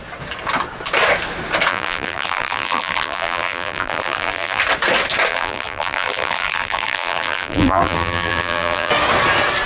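Plastic candy wrapper of a Sour Skittles packet crinkling and crackling as it is torn open and handled, in a dense run of short sharp snaps. The loudest snaps come about a second in and again near the end.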